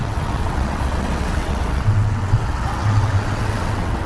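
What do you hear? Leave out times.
Cars driving past at close range: steady engine and tyre noise over a low rumble.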